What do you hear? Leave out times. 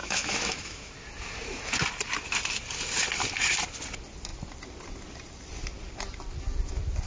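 Handling noise of gear being packed.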